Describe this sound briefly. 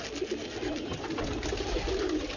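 Pigeons cooing in low, repeated phrases, with faint crinkling of a plastic bag as flour is squeezed out of it.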